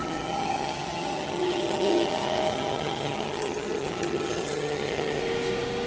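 JR Central 313 series electric train under way, its traction motors whining in several tones that climb slowly and steadily in pitch as the train gains speed, over the rumble of the running gear.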